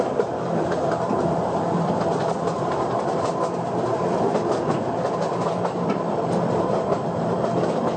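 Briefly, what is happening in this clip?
Narrow-gauge passenger train running, heard from an open-sided car: a steady rumble and rattle of wheels on the rails, with frequent clicks over rail joints and a low humming tone that comes and goes.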